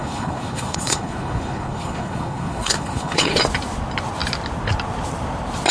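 A handful of brief scrapes and clicks from tools being handled by someone lying under a van, over a steady low background hiss.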